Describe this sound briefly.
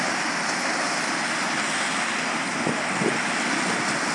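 Cat 325 and Cat 345 hydraulic excavators working rock next to a tracked mobile crusher: a steady blend of diesel engines and crusher running, with a few sharp knocks of rock striking rock.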